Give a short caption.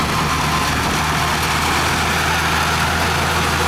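LiuGong crawler dozer's diesel engine running under load while the blade pushes dirt, with a faint wavering squeal over the steady engine hum.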